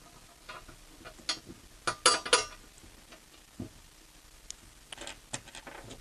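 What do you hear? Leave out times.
Steel bolts and nuts clinking against the cast-iron burner and its frame as the bolts are fitted by hand: a string of sharp metallic clinks.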